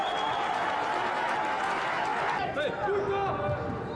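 Arena audience applauding and cheering a judo ippon, an even wash of clapping that cuts off sharply about two and a half seconds in. A few short calls follow in the hall.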